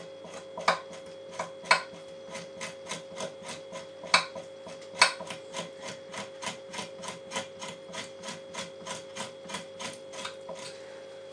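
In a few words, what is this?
knife scraping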